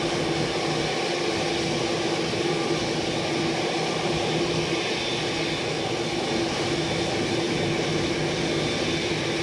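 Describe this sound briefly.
Steady jet turbine noise from a parked Boeing 787-8: a constant whine and rush with an even hum, neither rising nor falling.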